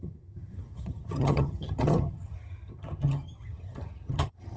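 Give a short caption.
A phone held as a camera is picked up and handled, giving rustling and several dull knocks.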